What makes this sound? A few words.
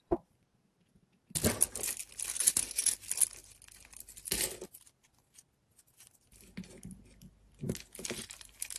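keychain chain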